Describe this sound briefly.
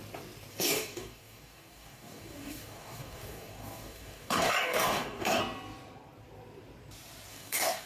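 A steel spoon clanking and scraping against an aluminium kadhai in short runs of clatter.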